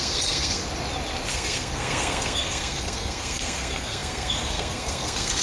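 A mixed flock of small songbirds giving short, thin, high calls, scattered every second or so, over a steady low rumble.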